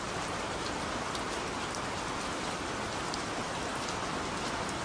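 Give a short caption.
Steady recorded rain, an even hiss with many small scattered drop ticks. It serves as the masking track that hides quiet spoken subliminal affirmations.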